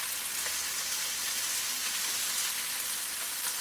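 Chopped bacon sizzling in a frying pan of hot oil, a steady hiss, freshly added and starting to fry.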